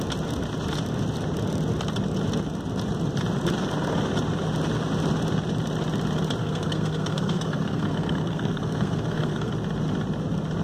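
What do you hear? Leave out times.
Cabin noise inside an Airbus A380-800 during lift-off and initial climb: a steady rush of engine and airflow noise at takeoff power.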